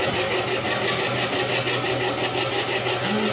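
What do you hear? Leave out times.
Spirit box running.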